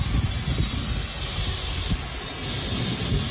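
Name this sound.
cordless drill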